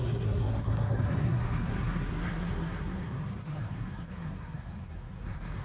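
Kubota L2501 compact tractor's three-cylinder diesel engine running steadily as the tractor drives away, growing fainter through the middle and louder again near the end as it comes back.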